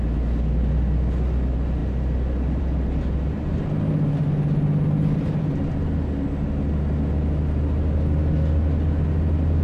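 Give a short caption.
Scania N94UD double-decker bus on the move, heard from inside on the upper deck.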